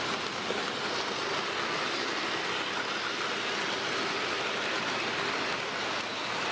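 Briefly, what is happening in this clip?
HO scale model freight train rolling past on sectional track, its wheels on the rails making a steady rushing clatter.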